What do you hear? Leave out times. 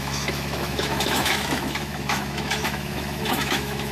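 Kubota mini excavator's diesel engine running steadily, with frequent sharp cracks and knocks throughout.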